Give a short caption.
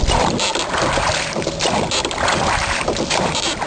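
Oars rowing a canoe through calm water from clamp-on rowing outriggers, with short splashes and knocks that come again with each stroke.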